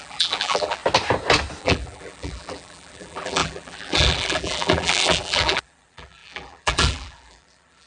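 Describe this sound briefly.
Hard plastic car centre-console trim being handled and pressed into place: an irregular run of clicks, taps and knocks, with a few sharp snaps.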